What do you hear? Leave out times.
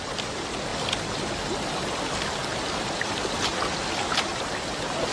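Rushing river water, a steady noisy wash.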